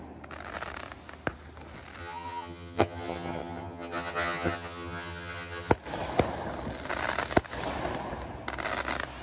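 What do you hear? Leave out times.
Aerial fireworks bursting.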